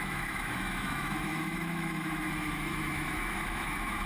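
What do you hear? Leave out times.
Race car running at track speed, heard from a camera mounted under the car at the left rear suspension: a steady engine drone mixed with road and wind noise.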